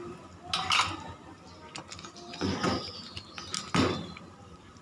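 Scattered light clicks and taps with a soft rustle, three louder ones about one, three and four seconds in, as seasoning and sugar are added to a pot of simmering chicken soup.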